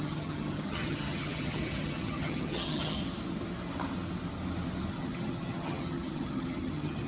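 Steady hum of a high-frequency plastic welding machine running idle, broken by a few sharp clicks and knocks. A deeper hum swells for about a second past the middle.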